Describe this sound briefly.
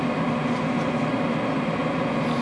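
Two-stage propane furnace running steadily in low stage: the hum of the inducer draft motor with the rush of the lit burners, as it waits to step up to high stage.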